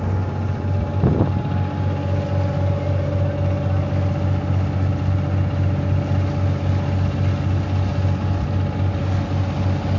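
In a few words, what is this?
boat engine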